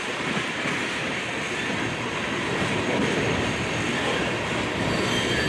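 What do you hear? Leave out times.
Train of steel tank cars rolling past: a steady rumble and clatter of wheels on the rails, with brief high wheel squeals now and then.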